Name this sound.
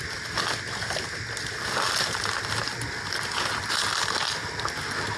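footsteps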